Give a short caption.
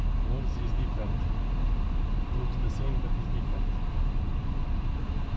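Steady cabin noise of a car driving along a country road: engine and tyre rumble heard from inside the car, running evenly at a constant speed.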